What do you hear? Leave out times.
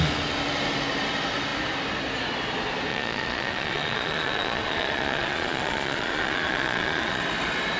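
Steady engine-like running from large-scale RC model vehicles over the constant din of a busy exhibition hall.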